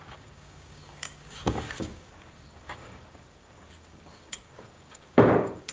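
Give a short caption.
Scattered light clicks and metal clinks of a screwdriver and parts on a string trimmer's metal muffler cover as a screw is turned.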